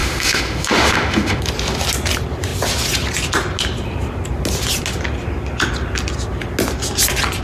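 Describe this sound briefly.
Tarot cards being shuffled and handled: a string of soft, irregular flicks and slaps of the cards.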